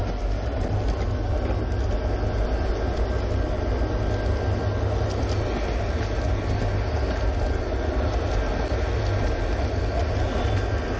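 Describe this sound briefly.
A G-scale model freight train rolling along its track, a steady rumble of wheels on rail heard from aboard the train.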